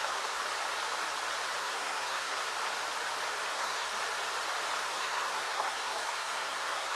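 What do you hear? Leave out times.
Creek water trickling steadily through the rocks of a small dam into a pool, an even, unbroken rush of running water.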